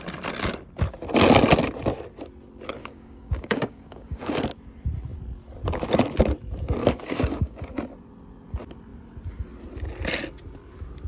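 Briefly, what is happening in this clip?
Toy cars being handled.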